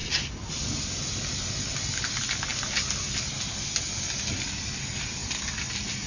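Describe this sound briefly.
Aerosol spray-paint can spraying: long hissing sprays broken by short pauses.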